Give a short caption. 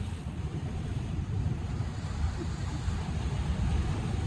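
Sea surf washing and breaking against a rocky shore, swelling and easing, with wind rumbling on the microphone.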